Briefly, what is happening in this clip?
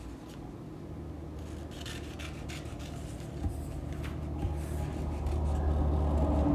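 Scissors cutting through thin coloured card in short irregular snips, with the card rustling and rubbing.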